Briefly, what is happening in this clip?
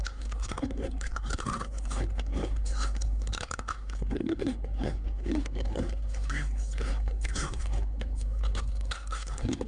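Carbonated white ice being bitten and chewed right at a clip-on mic: bite after bite of irregular sharp crunches and crackles.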